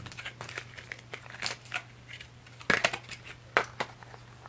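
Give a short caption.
Small cardboard and plastic fishing-lure packaging being handled and opened, crinkling and tearing in short scattered rustles and clicks, with a faint steady low hum underneath.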